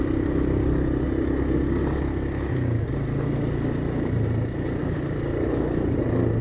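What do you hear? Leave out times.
Honda Fat Cat's single-cylinder four-stroke engine running steadily while being ridden, its note rising and falling slightly with the throttle.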